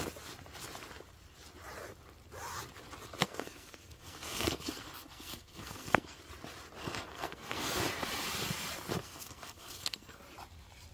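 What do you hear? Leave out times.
A nylon military rucksack being opened and unpacked: fabric rustling and swishing, a zipper, and a few sharp clicks, as a tent in its stuff sack is dragged out of the pack.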